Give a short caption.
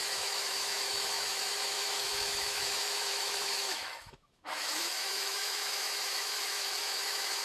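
Makita electric chainsaw cutting wood in four runs, its motor whining at a steady pitch. It starts and stops abruptly, with short quiet gaps and no idling between runs.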